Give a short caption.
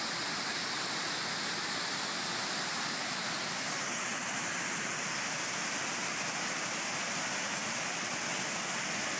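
Athabasca Falls: the Athabasca River pouring over the rock ledges and down into the gorge, a loud, steady rush of white water.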